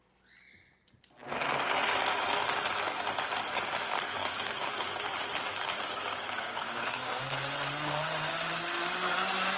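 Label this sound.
blender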